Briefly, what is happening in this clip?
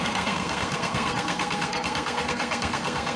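Toy washing machine's small electric motor starts abruptly and runs with a steady whine as the drum spins a load thick with suds, a sudslock spin.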